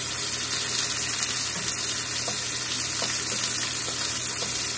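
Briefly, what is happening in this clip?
Chuck steak and mushrooms sizzling steadily in hot beef tallow in a frying pan.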